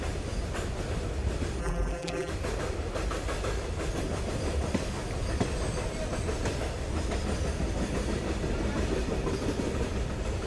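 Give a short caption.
Passenger train coach running on the track: a steady rumble with irregular clickety-clack as the wheels pass over rail joints and pointwork, heard from the moving coach.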